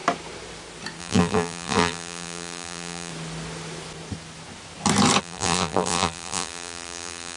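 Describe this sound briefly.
Wooden skewers handled on a wooden workbench: a few sharp clicks and clacks as they are tapped and laid down.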